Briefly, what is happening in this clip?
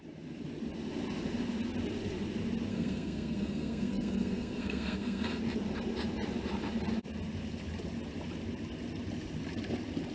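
Cave stream rushing and splashing over rock, the rush slowly fading.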